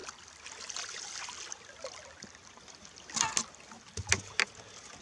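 Steady lapping water and wind around a small fishing boat. In the last two seconds come a few sharp clicks and several dull thumps as a small walleye is swung aboard onto the deck.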